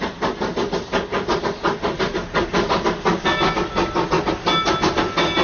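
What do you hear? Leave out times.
Steam-hauled passenger train passing, with a fast, dense clatter of exhaust and wheels on the rails.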